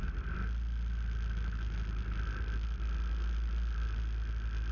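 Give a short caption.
Motorcycle engine running as the bike rides along a road, steady throughout.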